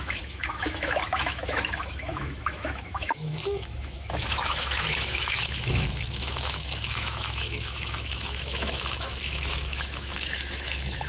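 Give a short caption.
Water poured in a steady stream into a plastic bucket of sliced green bananas, adding the water for fermenting them as animal feed.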